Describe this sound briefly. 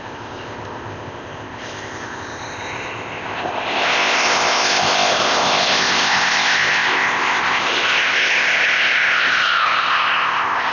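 Car traffic passing on a wet, slushy road.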